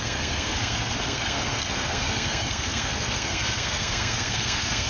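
An engine running steadily, most likely the pump driving the hoses, with the rush of high-pressure water jets blasting into thick flood mud.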